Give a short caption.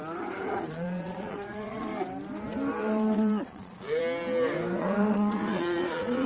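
A herd of cattle mooing, many long calls overlapping one another without a break.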